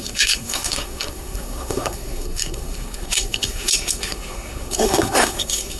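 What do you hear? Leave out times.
Plastic housing parts of a plug-in remote-controlled mains socket being handled and fitted back together: irregular small clicks, taps and scrapes, a few louder knocks among them, over a steady faint hum.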